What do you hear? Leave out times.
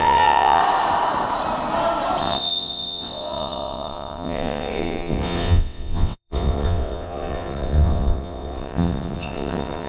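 Basketball being dribbled on a gym court, with players' voices calling out and echoing in a large hall.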